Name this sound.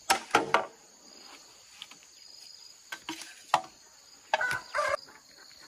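insects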